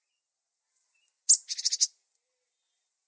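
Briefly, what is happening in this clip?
Cinereous tit (gelatik batu) singing energetically.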